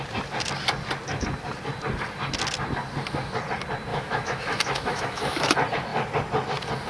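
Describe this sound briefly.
Cumbres & Toltec narrow-gauge steam locomotive working a train.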